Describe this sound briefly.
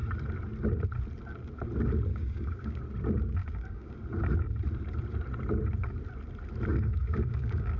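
Coastal rowing boat under way at race pace.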